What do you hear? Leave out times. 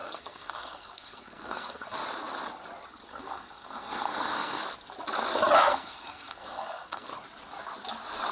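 African elephants drinking at a waterhole: irregular splashing and dribbling of water from their trunks.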